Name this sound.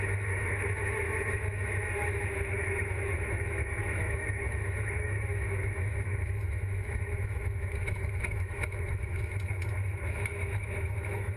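car engine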